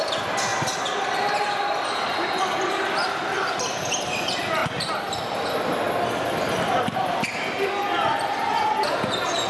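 Basketball gym din during play: basketballs bouncing on a hardwood court amid the chatter of many players and spectators, echoing through a large hall.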